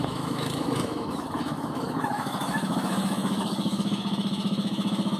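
Go-kart's small engine running under way, then settling into a steady, evenly pulsing idle about halfway through.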